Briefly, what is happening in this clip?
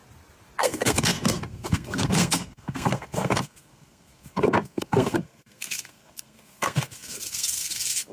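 Hands handling plastic cosmetic jars and packaging: a jar lid twisted and clicked, scattered taps and scrapes.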